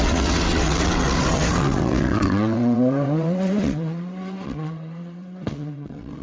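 Ford Fiesta Mk2 R5 rally car's 1.6-litre turbocharged four-cylinder engine at full throttle as the car comes up close, then accelerating away with rising engine pitch, a gearshift about three and a half seconds in, and the sound fading with two short sharp cracks near the end.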